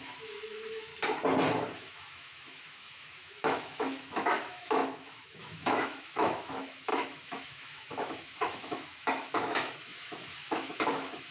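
Stainless-steel perforated skimmer knocking and scraping against a frying pan as sliced onions are stirred, in irregular strokes about once or twice a second, with a pause of about two seconds shortly after the start.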